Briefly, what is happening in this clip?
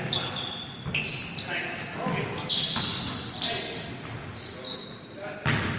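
Basketball being dribbled and bounced on a hardwood gym floor during a game, with players' voices calling out, echoing in a large gymnasium.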